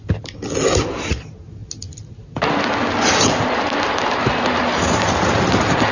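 Cardboard shipping box being handled and its packing tape scraped and slit along the seam: light scraping and rustling with scattered clicks, including a sharp click a little past the middle. A brief rustle and a few clicks of handling come about half a second in.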